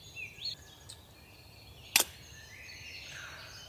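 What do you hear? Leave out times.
Wild songbirds singing and calling, many short chirps and trills overlapping.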